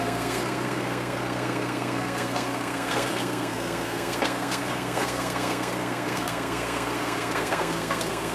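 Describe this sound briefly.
Komatsu PC40-7 mini excavator's diesel engine running steadily under load.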